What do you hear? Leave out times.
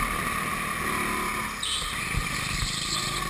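Go-kart motor running steadily at speed, heard from on board, its whine rising and falling slightly as the kart goes through the corners.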